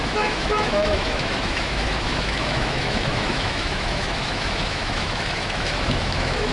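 Heavy rain falling steadily onto a flooded street, a continuous even hiss of rain on standing water.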